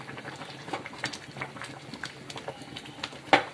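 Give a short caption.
A pot of soft-cooked rice, lentils and vegetables bubbling on the gas while a spoon stirs it, with scattered clinks of the spoon against the pot.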